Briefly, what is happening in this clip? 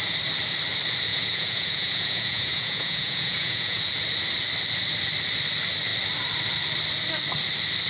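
Steady high-pitched drone of insects calling in the forest.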